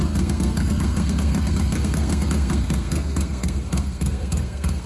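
Vintage motorcycle engine idling, loud and close, with a fast, even pulsing beat.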